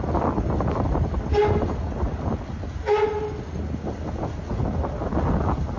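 Two short vehicle horn toots about a second and a half apart, each one steady note, over a steady low engine rumble.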